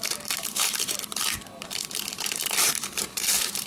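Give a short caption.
Foil trading-card pack being torn open and its wrapper crinkled in the hands.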